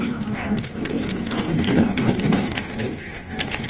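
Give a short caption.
High-pitched children's voices calling and chattering, with no clear words.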